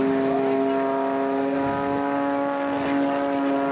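Pitts aerobatic biplane's engine and propeller running in flight with a nearly steady droning pitch.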